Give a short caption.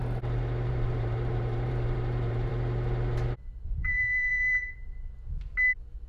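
Microwave oven being set and run: three short keypad beeps.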